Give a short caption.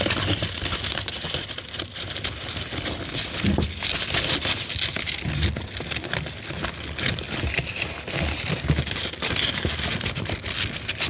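Fabric grid of a Ulanzi octagonal softbox rustling and crinkling as it is handled and pressed onto its Velcro edging.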